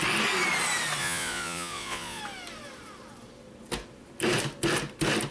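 Nutribullet Classic 600 blender motor pulsed briefly on a chunky load of tomato and onion, then winding down with a falling whine over a few seconds. Near the end comes a quick series of short knocks, about two or three a second.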